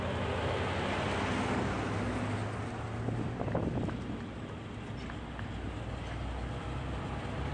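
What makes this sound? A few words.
truck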